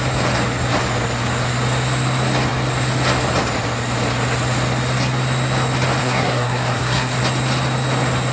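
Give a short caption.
A tracked horizontal wood grinder runs steadily under load, its diesel engine holding a constant low drone as it shreds logs and stump wood. Scattered cracks and knocks of wood breaking come through the grinding noise.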